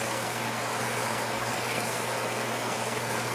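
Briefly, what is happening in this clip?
A pan of chicken, onions and tomato sauce cooking on the stove: a steady low sizzle and simmer, with a constant low hum underneath.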